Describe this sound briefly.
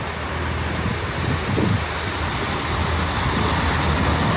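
First Great Western Networker Turbo diesel multiple unit pulling into the platform.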